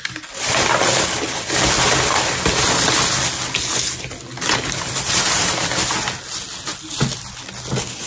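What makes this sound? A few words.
plastic packaging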